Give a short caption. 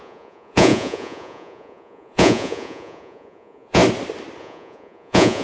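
AR-10 semi-automatic rifle fired in single shots, sixteen in all.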